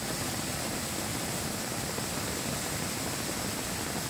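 Waterfall in flash flood, a heavy torrent of muddy storm water pouring over rock ledges: a loud, steady rush of water that cuts in abruptly at the start.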